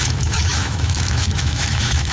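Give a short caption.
Paper towel and thin plastic gloves rustling and crinkling in a patter of small clicks as reel parts are handled, over a steady low hum.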